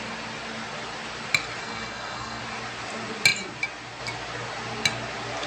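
A metal spoon clinking against a ceramic bowl of rice and broth while someone eats: several sharp clinks, spread out, with the loudest about halfway through.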